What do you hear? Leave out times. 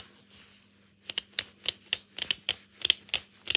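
A pepper mill being twisted over the steak: sharp, crunching clicks as the peppercorns are cracked.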